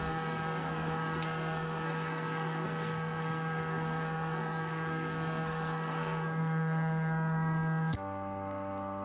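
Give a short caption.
Hot-air rework station's handpiece fan running with a steady hum while heating the circuit board to desolder an IC, with a few faint clicks.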